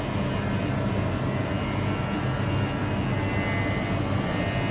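Electric dog-grooming clippers running with a steady low buzz as they trim a poodle puppy's fur.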